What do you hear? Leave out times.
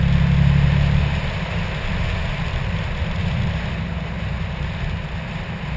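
A car driving at moderate speed, heard as a steady low rumble of engine and wind.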